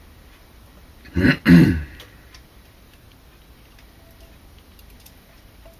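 A man coughs twice in quick succession, short and loud, about one and a half seconds in. Faint small clicks of the plastic RC wheel being worked on its aluminium axle otherwise.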